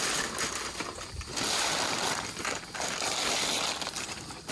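Heavy brown kraft packing paper crinkling and rustling as it is pulled back off a rolled inflatable paddleboard, loudest about two seconds in.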